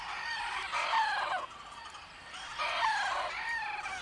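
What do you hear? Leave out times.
Several bantam roosters crowing again and again, their crows overlapping one another with hardly a gap. Most give a three-part crow, and one gives a four-part crow.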